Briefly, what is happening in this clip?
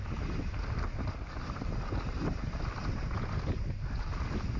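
Wind rushing over the camera microphone as a Propain Tyee trail bike descends fast on a dirt trail, with the tyres rolling over the ground and the bike rattling over bumps in quick, uneven knocks.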